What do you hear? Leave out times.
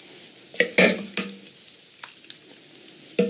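A metal spoon scraping and clinking against a stainless steel saucepan as thick cooked oatmeal is served into a ceramic bowl.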